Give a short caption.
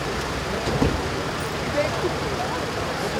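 Murmur of voices around a vehicle, with a steady low vehicle rumble underneath. Sharp knocks and clicks break through.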